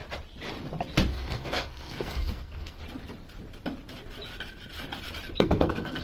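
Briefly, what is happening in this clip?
Wooden battens being handled and set against tiles and concrete: scattered knocks and scrapes of wood.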